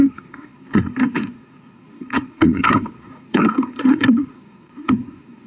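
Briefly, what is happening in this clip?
Blue jay pecking and scrabbling at food on a platform feeder right next to the microphone.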